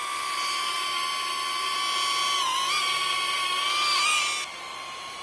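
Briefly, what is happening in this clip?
DJI Neo mini drone's propellers giving a steady high-pitched whine.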